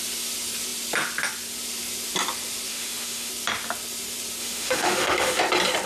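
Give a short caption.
Garlic and shallots sizzling in melted butter in a hot frying pan, a steady hiss that slowly eases.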